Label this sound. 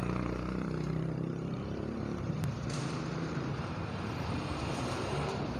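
vehicle engine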